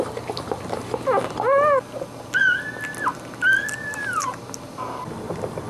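Newborn boxer puppies crying: a wavering squeal about one and a half seconds in, then two long, high-pitched cries, the second sliding down at its end.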